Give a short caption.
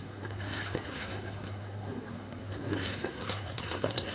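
Wire whisk beating thick chocolate cake batter in a stainless steel bowl, the tines clicking against the metal.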